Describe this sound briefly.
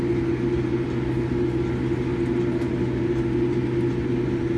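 Steady cabin hum inside a Boeing 787-8 taxiing slowly to the gate, its engines at idle, with several steady tones in the drone.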